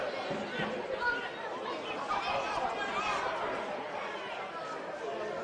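Several people's voices talking and calling out at once, indistinct and steady, as at a sports ground.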